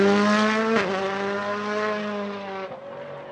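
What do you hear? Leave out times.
Ford Fiesta WRC rally cars' turbocharged four-cylinder engines accelerating hard, revving up through the gears in rising steps with a short break at each upshift.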